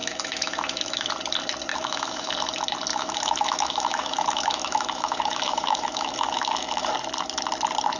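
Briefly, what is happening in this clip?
Keurig K Express single-serve coffeemaker brewing a 10-ounce cup.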